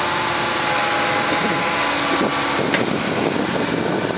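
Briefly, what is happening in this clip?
Hitachi EX200 excavator's diesel engine and hydraulics running steadily.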